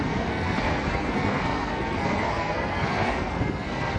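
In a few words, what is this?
train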